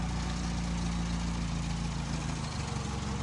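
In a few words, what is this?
forklift engine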